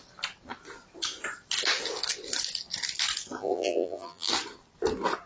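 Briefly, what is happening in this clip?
A person chewing a mouthful of spicy seafood papaya salad with squid and shrimp, with wet smacking and crunchy clicks throughout.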